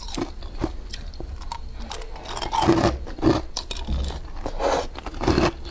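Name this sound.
freezer frost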